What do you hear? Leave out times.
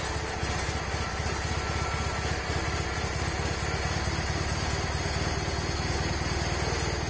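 1979 John Deere 317 garden tractor's Kohler twin-cylinder engine running steadily at a low, near-idle speed as the tractor is driven.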